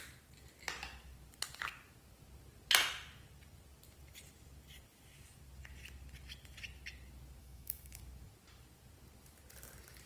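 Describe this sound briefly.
Small plastic container of beads being handled: the lid clicking and small plastic beads rattling as they are tipped into a glass dish, heard as a scattering of sharp clicks and short rattles.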